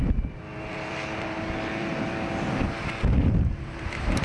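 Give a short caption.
Wind buffeting the microphone in repeated gusts as the Slingshot reverse-bungee capsule swings and spins through the air.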